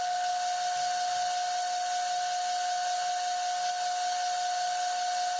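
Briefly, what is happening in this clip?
Old metal-turning lathe running with its spindle spinning during a light finishing cut on a shaft, giving a steady high-pitched whine over a constant hiss.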